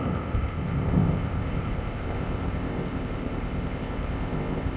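Helicopter flying overhead out of sight: a steady low drone over a rumble, holding even throughout.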